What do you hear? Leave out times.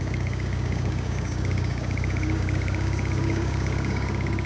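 The engine of the open vehicle being ridden across grass, running steadily under way as a continuous low drone.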